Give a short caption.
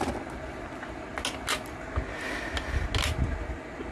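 A few sharp plastic clicks and taps as a clear acrylic stamp is inked on an ink pad and set down to stamp on tissue paper on a craft mat.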